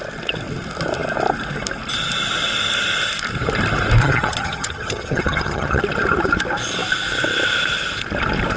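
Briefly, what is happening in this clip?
Scuba diver breathing through a regulator underwater, heard through a GoPro waterproof housing.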